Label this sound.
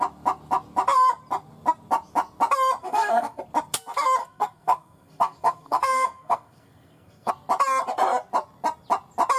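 animal call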